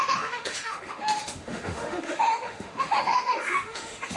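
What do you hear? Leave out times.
A toddler laughing in short, repeated bursts of high-pitched giggling.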